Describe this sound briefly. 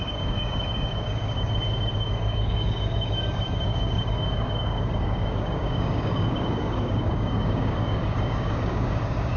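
Class 60 diesel-electric freight locomotive hauling a loaded stone train at low speed.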